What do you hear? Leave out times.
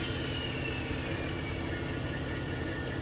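Heavy armored military vehicle's engine running steadily at idle.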